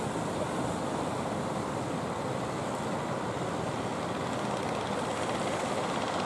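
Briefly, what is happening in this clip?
Steady, even noise of surf and wind mixed with the engines of wooden fishing boats running through the inlet.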